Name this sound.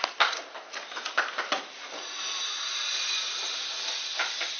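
trowel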